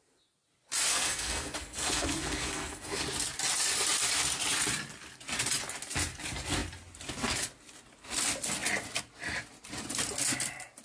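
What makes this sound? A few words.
brushwood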